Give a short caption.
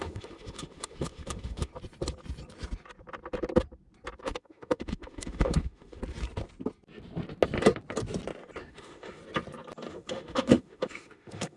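Small metal hand-tool noises: an Allen key and screws clicking, rattling and scraping against a converter-charger's metal case and terminal block as wire terminals are tightened down, in irregular taps with brief pauses.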